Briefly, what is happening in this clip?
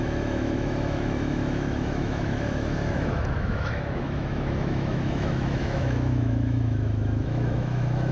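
ATV engine running steadily as the quad rides along a dirt trail.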